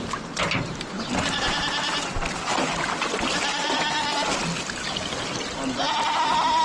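Sheep and goats bleating: three long quavering bleats, the last one the loudest, near the end. A sharp knock comes shortly before the first.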